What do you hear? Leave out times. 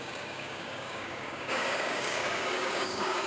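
Handheld gas blowtorch flame hissing steadily as it browns the skin of a rolled duck galantine.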